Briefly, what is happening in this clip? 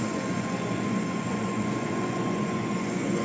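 Automatic car wash running: blue cloth-strip brushes swishing over a car and water spraying, a steady rushing noise with a thin constant whine.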